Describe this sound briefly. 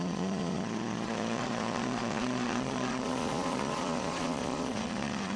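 Late model race car's V8 engine heard from inside the cockpit, running hard.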